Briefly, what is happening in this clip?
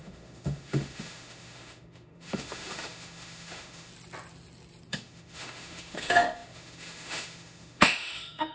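Saladmaster stainless steel wok and lid being unpacked: plastic wrapping rustling and crinkling, with scattered knocks and clinks of the metal pan and lid.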